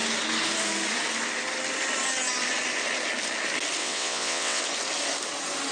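Street traffic noise: a steady rush of passing cars, with one vehicle passing a little louder near the end.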